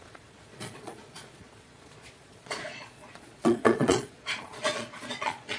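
A plastic tea strainer knocking and scraping against an aluminium pot of boiling tea as it is dipped in and lifted out, with a few light clicks at first and a busy run of knocks and scrapes from about halfway through.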